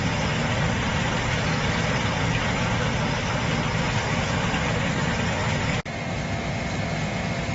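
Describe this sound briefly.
Steady low background rumble of a mechanical kind.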